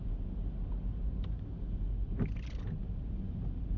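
Steady low rumble inside a car's cabin, with one short swish of the windscreen wiper about two and a half seconds in and a faint click about a second before it.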